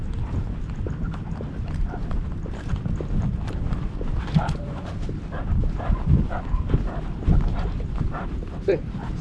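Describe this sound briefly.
Handling noise from a camera strapped to a beagle's back as it walks: a dense patter of knocks, rubs and rustles in time with its steps, with low rumble from the mount jostling.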